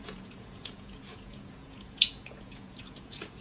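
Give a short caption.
Close-up eating sounds of crawfish in butter sauce: scattered soft wet clicks, squishes and drips as crawfish are dipped and handled.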